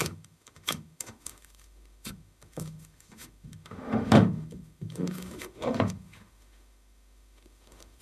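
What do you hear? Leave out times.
Hands squishing and kneading glossy slime loaded with foam beads, sequins and pom-poms: irregular sticky squelches, crackles and many small clicking pops.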